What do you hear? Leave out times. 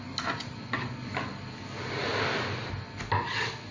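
Irregular sharp clicks and taps of metal on metal as a screwdriver pokes among small rusty sewing-machine bolts and parts soaking in citric acid solution in a plastic container.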